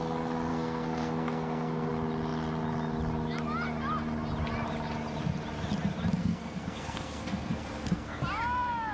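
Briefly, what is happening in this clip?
A propeller aircraft droning overhead, its engine note sliding slowly down in pitch as it passes. Children's calls come and go over it.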